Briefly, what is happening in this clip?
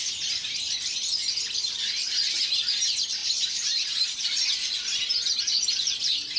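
Seven-month-old male European goldfinch singing: a long, unbroken run of fast, high twittering notes.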